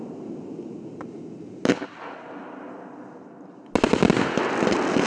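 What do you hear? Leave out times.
A 1.2- and 2-inch consumer fireworks battery (cake) firing.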